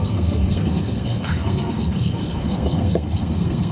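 Crickets chirping in a steady, even pulse of about three to four chirps a second over a low rumble of background noise.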